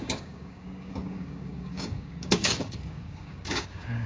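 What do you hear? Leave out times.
Scattered metallic clinks and knocks of hand tools and parts being handled under a car during a motor mount replacement, coming in short clusters with quieter gaps between, over a faint low hum.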